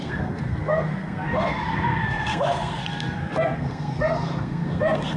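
A dog barking repeatedly at a steady pace, faint, over a steady low hum.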